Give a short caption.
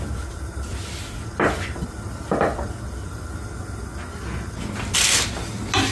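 Wooden spatula knocking and scraping on a non-stick flatbread pan while a thin yufka dough sheet cooks dry.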